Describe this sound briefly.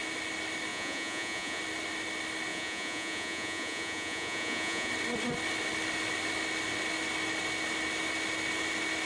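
Bee vacuum running steadily with its hose nozzle held against a honey bee comb, sucking the bees off.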